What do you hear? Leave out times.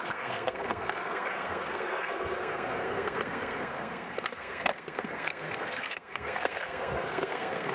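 Skateboard wheels rolling on smooth concrete, a steady rumbling hiss.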